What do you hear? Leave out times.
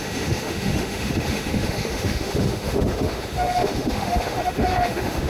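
Cable-hauled Great Orme Tramway tramcar rolling past on its rails.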